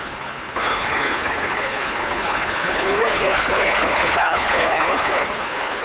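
Busy city street noise: traffic running by, with a crowd of passers-by talking that gets louder about half a second in. People's voices stand out for a couple of seconds near the middle.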